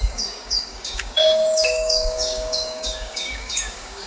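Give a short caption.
Small birds chirping in quick repeated runs.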